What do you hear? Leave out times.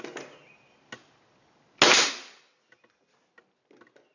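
Bostitch pneumatic nailer driving a 16-gauge brad into a plywood side panel.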